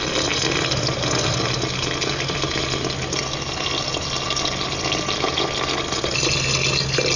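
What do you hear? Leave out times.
Rum agricole pouring from a bottle in a steady stream into a glazed stoneware rumtopf, splashing and fizzing onto sugared fruit in its syrup. The pour begins abruptly.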